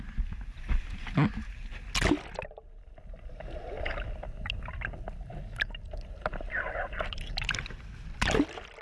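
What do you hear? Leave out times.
Waves splashing and sloshing against a camera held low at the side of a boat, gurgling when the camera dips under the surface. There are several sharp slaps of water.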